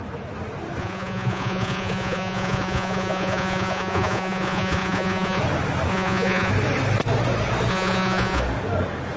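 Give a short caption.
A car passing on the street.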